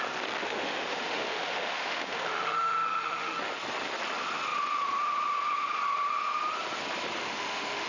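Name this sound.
tire squeal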